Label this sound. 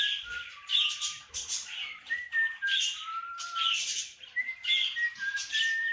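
whistling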